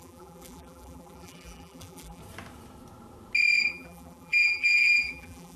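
Meter continuity beeper sounding three times, starting about three and a half seconds in. The first and last beeps are longer, the middle one short. The beeps show that the hair dryer's switch is making contact in its second position.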